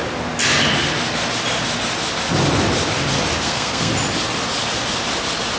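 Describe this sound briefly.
A gloved hand rubbing steadily across the surface of a painted canvas.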